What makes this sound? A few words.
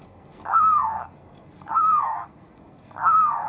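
zebra dove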